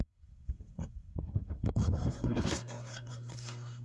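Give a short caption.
Handling noise from the camera being moved.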